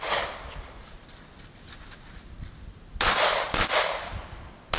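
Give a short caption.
Handgun shots fired in quick pairs and short strings.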